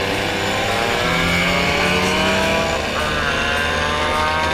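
Two-stroke Vespa scooter engine pulling hard under acceleration, its pitch rising steadily; about three seconds in the note breaks and jumps, then keeps climbing.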